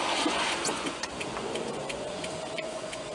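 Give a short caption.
Car driving on a wet road, heard from a dashcam inside the car: steady road and tyre noise.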